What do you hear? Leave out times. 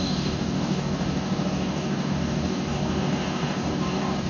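Steady low mechanical hum, like an idling engine, with a few faint high-pitched tones over it now and then.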